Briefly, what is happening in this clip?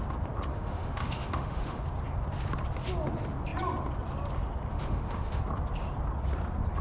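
Small rubber handball smacking sharply and irregularly off the concrete walls and the players' gloved hands during a rally, with shoes scuffing on the court.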